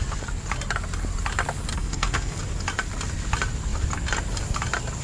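Bicycle rolling over bumpy grass: irregular light clicking and rattling, several clicks a second, over a steady low rumble.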